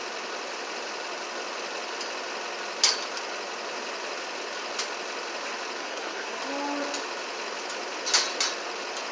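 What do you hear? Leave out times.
A steady mechanical running noise throughout, with a few sharp clicks and taps as a photo-eye light sensor and its wiring are handled.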